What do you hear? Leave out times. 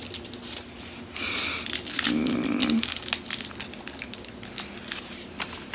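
Small plastic bags of diamond-painting drills crinkling and rustling as they are picked up and handled, with scattered light ticks.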